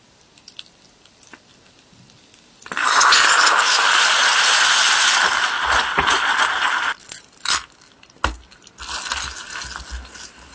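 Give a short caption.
Caramel-making in a stainless steel saucepan.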